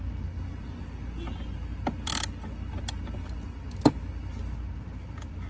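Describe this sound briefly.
Scattered small metal clicks and clinks from hand work on an engine bay, as bolts are twisted out by hand and set down.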